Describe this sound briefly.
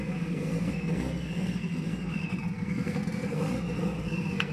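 Nissan 240SX (S13) engine running as the car is driven slowly, its pitch wandering up and down with light throttle.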